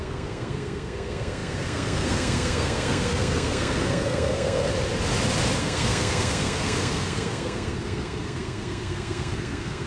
Troon, Camborne, Cornwall, UK - Howling Wind
Very windy day, the sound is the wind passing over electrical wires and through the hedgerows. Recorded with DPA4060 microphones and a Tascam DR100.
31 January 2015, 11:00